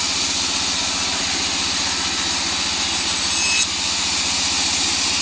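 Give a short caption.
Large vertical bandsaw running steadily as teak boards are fed through it and ripped along their edges: a constant machine hum under a continuous hissing cutting noise.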